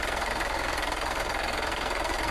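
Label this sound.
engine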